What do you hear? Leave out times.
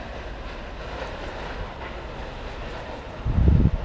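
Steady outdoor background noise.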